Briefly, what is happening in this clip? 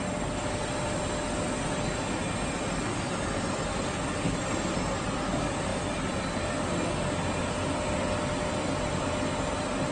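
1998 Studer S30-1 cylindrical grinder running under power: a steady mechanical rumble and hiss with a faint steady tone. A few light clicks and knocks come on top.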